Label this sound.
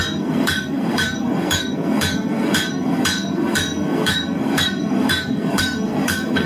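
hammer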